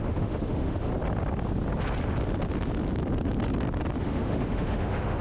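Wind buffeting the microphone over the steady rush of a motorboat underway at speed: engine drone and water rushing past the hull.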